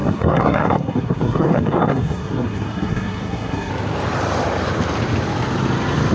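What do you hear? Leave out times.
A motor vehicle travelling along a road, its engine running under steady road and wind noise, with a few knocks.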